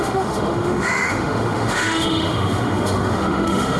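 A crow cawing twice, about a second apart, each call short and harsh, over steady low background noise.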